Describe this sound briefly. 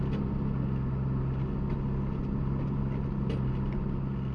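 Farm tractor engine running with a steady loud drone, hooked up to drive a hay grinder.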